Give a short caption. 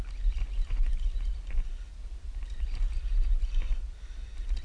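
Wind and water noise aboard a boat at sea: an uneven, gusting low rumble with splashing and hiss above it.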